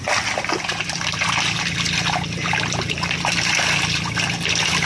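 Water trickling and spattering at the surface around a raised fish-pen net, with many small irregular splashes, over a faint steady low hum.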